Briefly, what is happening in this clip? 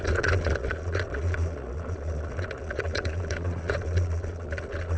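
Full-suspension mountain bike (Cube AMS 120) ridden over a bumpy dirt singletrack, heard from a camera mounted on the rider or bike: a steady rush of tyre and wind noise with frequent clicks and rattles as it jolts over bumps.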